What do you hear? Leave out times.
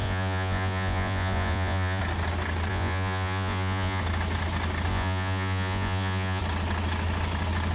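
Mercedes-Benz Actros 1843 tractor unit's V6 diesel engine idling steadily.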